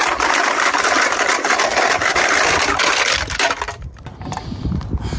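Crushed aluminium drink cans, can tops and other metal junk tumbling out of a mesh bag onto gravel: a dense metallic clatter that dies away about three and a half seconds in.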